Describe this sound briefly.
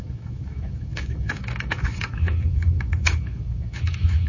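Handling sounds from loading 35 mm film into a plastic Kodak M35 film camera: scattered small plastic clicks and taps, and the scratch of the film leader sliding across the camera's back.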